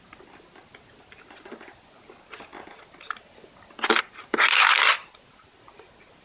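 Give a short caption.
Hard plastic toy parts being handled and pushed together.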